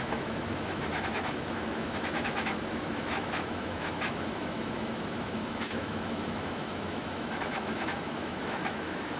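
Copic marker strokes scratching across sketchbook paper, in short groups of quick back-and-forth shading strokes. A single sharper tick about five and a half seconds in.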